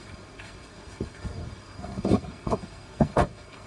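Scissors cutting silk fabric strips: a few short snips and knocks spaced out over the seconds, the loudest two close together just before the end.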